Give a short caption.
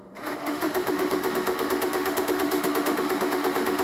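Electric household sewing machine stitching in four short runs that start and stop.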